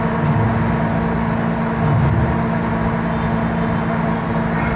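A steady low hum with a few even tones, broken by soft low bumps about half a second and two seconds in.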